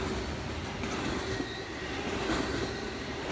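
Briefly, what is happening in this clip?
Intermodal freight train of double-stack container cars and trailers passing close at speed: a steady rumble and rush of wheels on rail.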